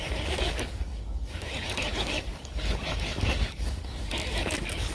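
Baitcasting reel being cranked in short, uneven spells of whirring as a soft bait is retrieved.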